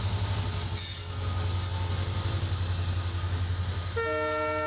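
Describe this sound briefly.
Diesel-hauled freight train of tank wagons rolling past close by, its wheels clattering on the rails over a steady low drone that swells as the locomotive passes.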